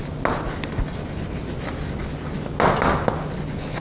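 Chalk writing on a blackboard: a few faint, short taps, one about half a second in and three close together near the end.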